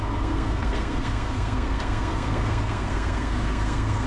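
Twin Yamaha outboard motors running under way, a steady low drone mixed with hull and water noise. The motors are being run to burn off carbon deposits.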